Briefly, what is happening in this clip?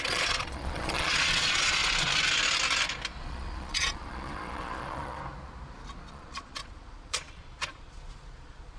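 Metal clinks, knocks and scrapes of a red trolley jack and tools under a car's front suspension as the jack is lowered from the lower suspension arm.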